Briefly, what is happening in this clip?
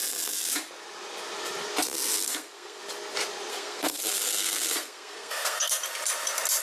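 Power tools working on a steel headstock adapter.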